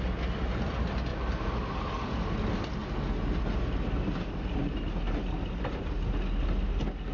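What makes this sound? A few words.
diesel train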